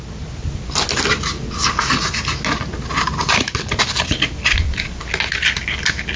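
Hands handling cosmetics packaging: a steady run of small clicks, scratches and rustles as a cardboard product box is turned over and fingered.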